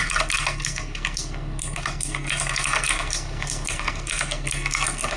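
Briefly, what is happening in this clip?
Typing on a backlit mechanical keyboard.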